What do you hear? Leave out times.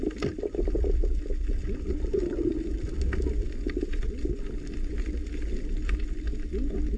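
Underwater sound heard through a camera housing while diving: a steady, muffled low rumble of moving water, with many scattered faint clicks and crackles throughout.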